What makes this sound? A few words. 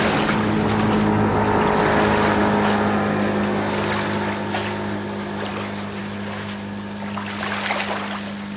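motorboat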